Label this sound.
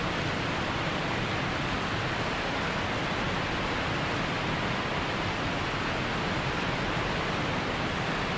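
cricket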